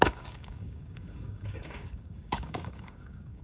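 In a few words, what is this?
wood fire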